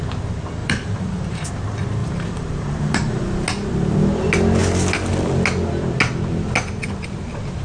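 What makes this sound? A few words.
clinking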